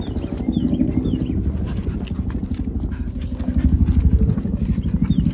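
Footsteps on a wooden boardwalk: a walker's shoes and two Jindo dogs' paws knocking hollowly on the planks in a steady, uneven patter.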